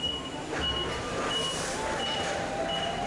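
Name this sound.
forklift beeper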